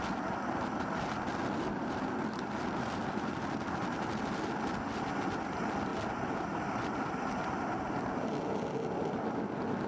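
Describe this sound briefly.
Steady rushing wind and tyre noise on a bicycle-mounted camera's microphone while riding along a road.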